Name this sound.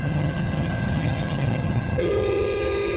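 train horn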